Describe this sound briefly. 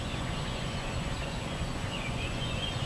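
Common pheasant chicks peeping: many short, high chirps in quick succession, over a steady low background noise.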